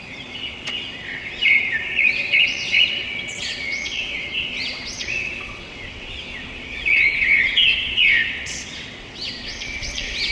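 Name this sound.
songbird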